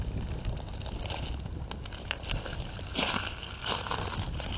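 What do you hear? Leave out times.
Footsteps wading through a shallow gravel-bottomed creek: scattered sloshes and splashes of water, a few louder than the rest, over a steady low rumble.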